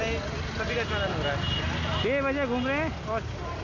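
A man talking, with pauses, over a steady low rumble.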